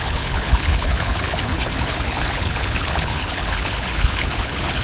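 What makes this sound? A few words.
stream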